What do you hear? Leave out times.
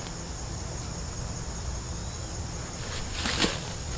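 Climbing rope being hand-coiled into a butterfly coil: soft rope swishes with a few sharp slaps and clicks scattered through, over a steady high chirring of insects.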